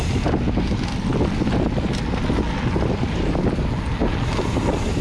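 Wind buffeting a handlebar-mounted action camera's microphone as a mountain bike rolls along a dirt singletrack. Frequent short clicks and rattles come from the bike jolting over bumps.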